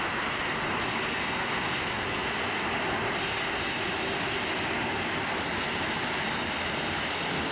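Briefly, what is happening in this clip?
Twin CFM56 jet engines of a Boeing 737 Classic airliner running at taxi power as it taxis close past, a loud, steady rush with a high whine over it.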